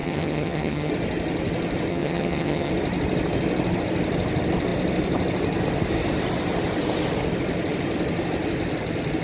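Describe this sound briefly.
Car driving on a wet, slushy road, heard from inside the cabin.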